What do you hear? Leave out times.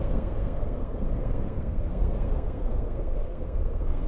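Motorcycle ridden at a steady cruising speed: engine and road noise run on without change, under a heavy low rumble.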